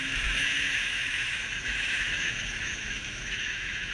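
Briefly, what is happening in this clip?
Snowmobile engine running while the sled travels along a trail, mixed with track and wind noise.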